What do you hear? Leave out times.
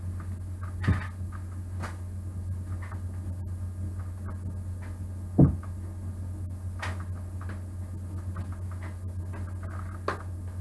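Small figurines, a wooden cutout and a book being handled and set down on a cloth-covered table: scattered light taps and clicks.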